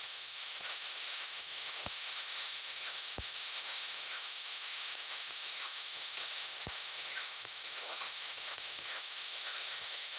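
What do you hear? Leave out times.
Chopped onions and green chillies sizzling in hot oil in an iron kadai, with a steel spatula scraping and clicking against the pan as it stirs.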